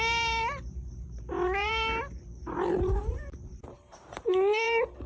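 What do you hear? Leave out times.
A domestic cat meowing repeatedly.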